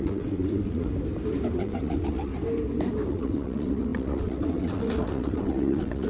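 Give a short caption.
A flock of domestic pigeons cooing, many low wavering coos overlapping steadily.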